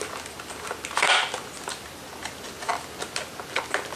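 Motorcycle wiring looms and their plastic connectors being pulled through a gap in the rear subframe: scattered light clicks and rustles, with one much louder sharp snap about a second in.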